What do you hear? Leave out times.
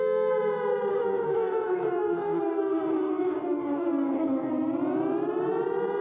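Civil defense air-raid siren wailing.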